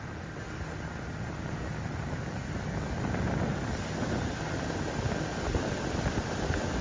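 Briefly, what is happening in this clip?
Steady rush of wind and water from a motorboat under way.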